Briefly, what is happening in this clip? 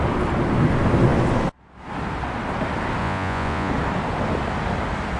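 Steady roar of traffic on a highway overpass overhead.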